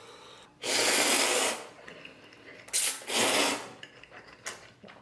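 Noodles being slurped: two long, loud slurps, the first about a second in and the second about two seconds later, with faint chewing clicks between them.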